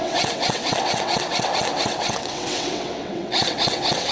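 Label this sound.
airsoft gun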